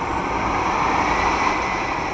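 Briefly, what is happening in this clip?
Model jet turbine powering an RC funny car: a high whine over a jet-like rush.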